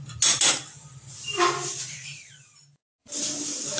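Glass pot lid with a steel rim set onto a steel cooking pot, with two sharp clinks about half a second in.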